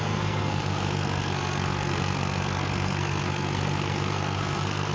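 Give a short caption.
A wheat thresher runs with a steady pitched hum, powered by belt from the side pulley of an Al-Ghazi diesel tractor.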